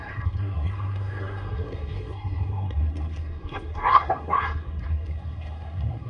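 A child's voice and faint chatter, with two short high-pitched calls about four seconds in, over a steady low rumble.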